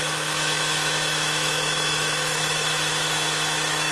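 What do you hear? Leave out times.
Husqvarna K1270 two-stroke rail cutter running steadily at high speed, its abrasive disc grinding through a steel rail.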